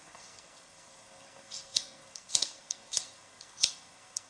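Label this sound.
clicks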